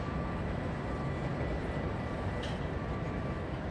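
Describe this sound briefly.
Freight train of tank cars in a rail yard: a steady low rumble, with a faint high tone pulsing on and off.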